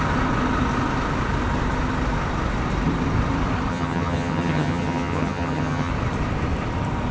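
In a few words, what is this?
heavy vehicle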